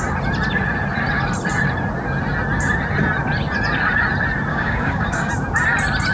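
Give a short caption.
A skein of wild geese calling, many faint overlapping honks blending into a continuous chatter.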